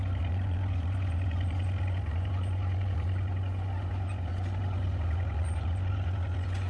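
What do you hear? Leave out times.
Kubota compact tractor's diesel engine running steadily under load while pulling a plough, with a Caterpillar D2 crawler running further off.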